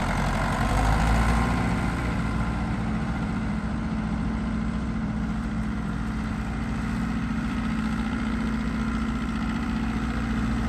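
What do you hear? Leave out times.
Deutz D7206 tractor's air-cooled six-cylinder diesel running, as the tractor is driven at low speed.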